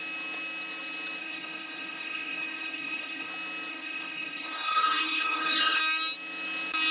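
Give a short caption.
Table-mounted router running with a steady whine while its cutter moulds a profile into the edge of a hardwood board fed along the fence. The cutting noise comes and goes in several passes, with a few sharp clicks in the later part.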